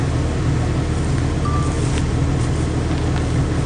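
A vehicle engine idling steadily, with a low, even hum.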